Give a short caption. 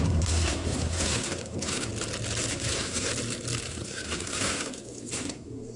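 Clear plastic packaging bag crinkling and rustling as it is handled and opened to take out a small accessory, in long spells of crackle broken by short pauses.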